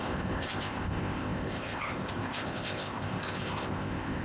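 Steady background hum with a few light, scattered crinkles and taps as hands handle a raw chicken in a foil-lined roasting pan.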